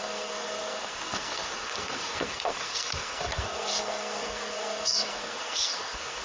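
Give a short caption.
A fly buzzing close by in two spells, a steady hum that comes and goes.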